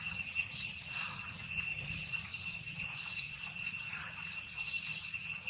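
Steady, high-pitched insect chorus droning in several pitches at once, with a slight pulsing.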